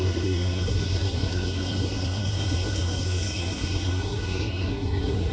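Loaded covered hopper cars of a Union Pacific freight train rolling past over the crossing: a steady low rumble of wheels on rail, with a few faint steady high tones over it.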